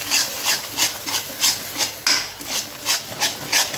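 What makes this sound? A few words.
ladle scraping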